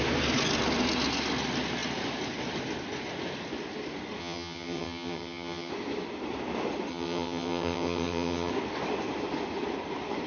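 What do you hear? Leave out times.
Diesel-hauled freight train passing close beneath.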